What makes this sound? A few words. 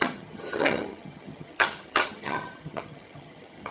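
drive shaft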